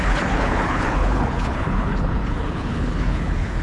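Busy city street traffic: a steady low rumble of passing vehicles and engines, with a few faint clicks.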